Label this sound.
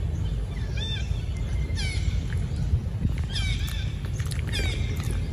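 animal calls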